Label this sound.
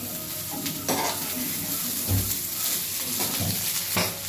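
frying pan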